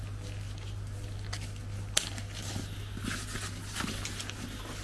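A nylon travel bag being handled while its shoulder strap is clipped on, with fabric rustling and a few sharp plastic clicks, the loudest about two seconds in. A steady low hum runs underneath.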